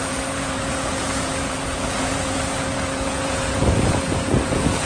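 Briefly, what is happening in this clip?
Rushing water of a ship's bow wave as the hull pushes through the sea, with wind on the microphone and a steady hum underneath.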